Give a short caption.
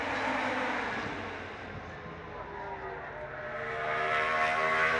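MotoGP racing motorcycles running at high revs on the circuit, several in turn.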